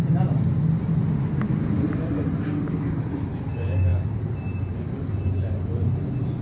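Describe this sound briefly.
Indistinct men's voices in a small room over a loud, steady low rumble.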